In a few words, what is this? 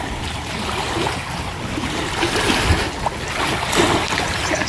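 lake waves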